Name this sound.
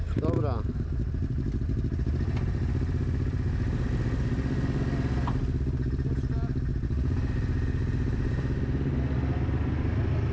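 ATV engine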